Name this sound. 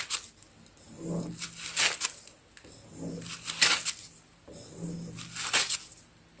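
stick on canvas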